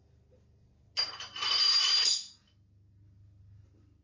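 A metallic jingling clatter, starting sharply about a second in and lasting about a second and a half, ending with a click.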